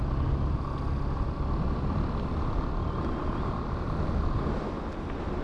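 Yamaha Fazer 250 single-cylinder motorcycle cruising steadily at about 60 km/h, its engine note mixed with wind rushing and buffeting over the camera microphone.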